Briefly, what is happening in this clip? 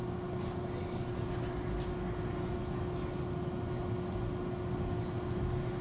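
Cabin noise inside a Hankai Line streetcar.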